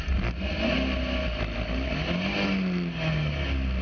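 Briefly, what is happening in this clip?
Sand rail dune buggy's engine running hard under load, its revs rising and falling several times as it drives.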